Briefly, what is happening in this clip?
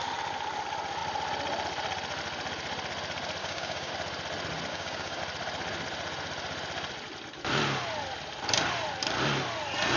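Honda Lead 125 scooter's single-cylinder engine started with the CVT cover off and idling steadily, the drive belt and clutch spinning in the open.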